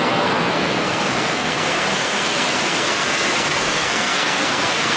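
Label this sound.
waterfall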